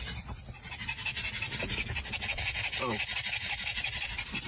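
Pug panting hard in a fast, even rhythm of breaths, over a low vehicle-cabin rumble. A short falling vocal sound breaks in about three seconds in.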